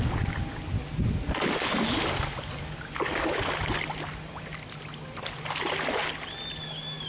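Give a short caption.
A hooked tambacu thrashing at the water's surface while being fought.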